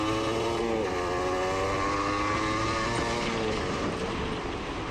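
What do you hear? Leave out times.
Yamaha TDR 125's two-stroke single-cylinder engine being ridden, its revs rising and falling as the throttle is worked.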